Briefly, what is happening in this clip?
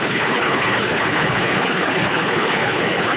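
Heavy rain pouring down onto wet paving, a steady, dense rush of falling water.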